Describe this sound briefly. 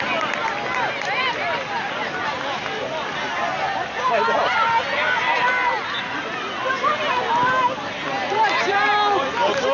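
Indistinct shouts and calls from players and sideline spectators at a youth soccer match, rising and falling, with no clear words.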